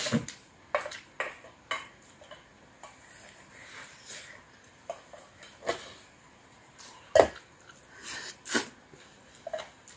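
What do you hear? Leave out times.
A spoon scraping and knocking against a stainless steel mixing bowl as rice is scooped up.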